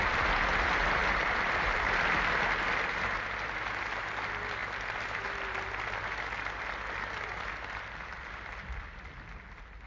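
Large studio audience applauding, the clapping dying away steadily over the last several seconds.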